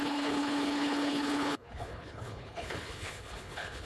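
A hose-fed electric cleaning machine runs loudly with a steady whine as its nozzle is worked over a split air conditioner's indoor coil, cutting off abruptly a little under two seconds in. After that, quieter irregular scrubbing as a plastic AC filter is brushed on a tiled floor.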